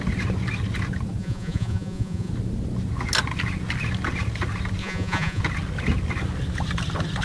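Sea water sloshing against a small fishing boat's hull over a steady low hum, with scattered small ticks and one sharp click about three seconds in.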